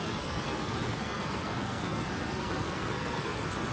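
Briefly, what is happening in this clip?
Wind gusting on the microphone over a steady rushing noise of creek water running through rock cascades.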